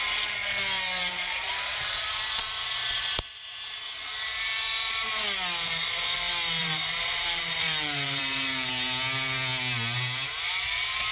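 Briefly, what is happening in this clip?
Corded Harbor Freight oscillating multi-tool with a scraper blade working against old carpet glue on a fibreglass boat deck.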